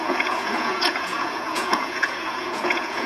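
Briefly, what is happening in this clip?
A home video played back over a room speaker: a small child chewing with the lips apart, with wet smacking clicks and quiet voices in the background. Smacking of this kind is the sign of open-mouth chewing, which the dentist counts as an abnormal eating habit.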